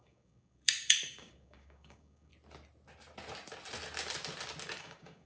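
A training clicker snapping twice in quick succession, press and release, marking the cat's correct "give me five". A couple of seconds later comes a stretch of rapid crackly ticking and rustling lasting about two seconds.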